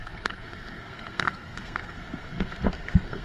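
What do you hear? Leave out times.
Steady rush of a fast-flowing stream in spate mixed with wind buffeting the microphone in heavy rain.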